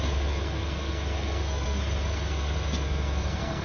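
Fishing trawler's diesel engine running with a steady low drone. Two light clicks from the aluminium cooking pot being handled, one just after the start and one near the end.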